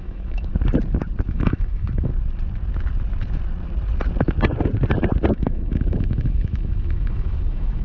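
Wind buffeting the camera microphone while riding a bicycle: a steady low rumble with scattered short rattles and clicks.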